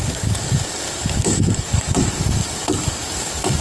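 Four sharp knocks, evenly spaced about three-quarters of a second apart, over a low rumbling.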